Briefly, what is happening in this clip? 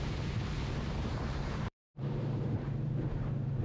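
Lake water taxi's outboard motor running at speed, a steady low hum under loud wind on the microphone and rushing water.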